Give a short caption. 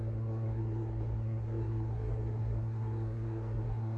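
Honda Civic's naturally aspirated H2B four-cylinder engine running at steady revs while driving, heard from inside the cabin as an even, unchanging drone.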